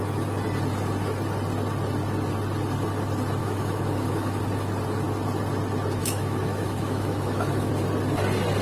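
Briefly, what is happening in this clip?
Metal lathe running steadily, its electric motor giving a low hum, with a few light metallic clicks as parts are handled.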